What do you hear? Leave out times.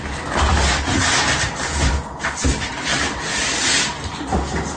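Lining paper rustling and rubbing as hands press and smooth it against the wall, with a few short crackles.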